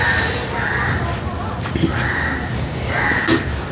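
A bird giving about four short, harsh calls, and two sharp clicks near the end, the first of them the loudest sound.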